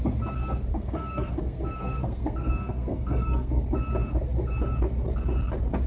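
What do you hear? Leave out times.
Volvo EC210 crawler excavator's travel alarm beeping steadily and evenly over its diesel engine's low, steady running. The alarm signals that the machine is tracking along.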